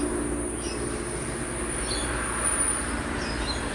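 A steady low hum with a continuous high-pitched insect drone over it and a few faint, short bird chirps.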